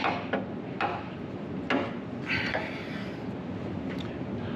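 Hand tool clicking and knocking against metal engine parts, four short sharp knocks about a second apart, as it is worked free of a just-tightened 6 mm bolt.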